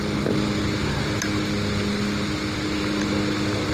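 A steady low machine hum, with one sharp click about one and a half seconds in.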